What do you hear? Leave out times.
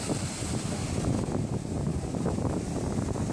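Ocean surf breaking and washing up the beach, with wind buffeting the microphone.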